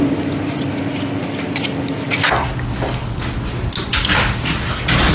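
Spoon scooping and scraping thick, oily chili paste (sambal) in a pan, with soft wet squelches. A faint steady hum cuts off with a sharp click about two seconds in, and a longer squelching scoop comes near the end.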